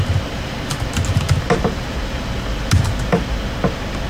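Computer keyboard keys clicking during typing: scattered single keystrokes at an uneven pace, one louder than the rest about three seconds in.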